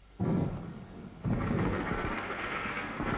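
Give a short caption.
British artillery barrage in an old field recording.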